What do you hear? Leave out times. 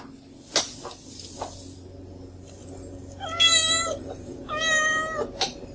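Kitten whining for food at mealtime.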